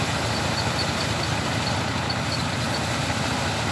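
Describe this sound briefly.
Powered paddy thresher running steadily under load: a loud, even mechanical din as its spinning drum threshes rice stalks fed in by hand.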